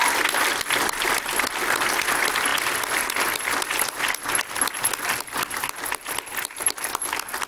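Members of a council chamber applauding, many overlapping hand claps, thinning out near the end.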